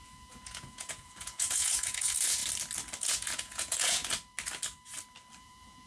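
Foil trading-card booster pack being crinkled and torn open, with cards handled: a run of sharp crackles and clicks, loudest about one and a half to two and a half seconds in and again around three and a half seconds in.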